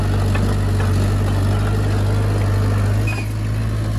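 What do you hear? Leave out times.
Komatsu D20P bulldozer's diesel engine running steadily while the dozer pushes soil.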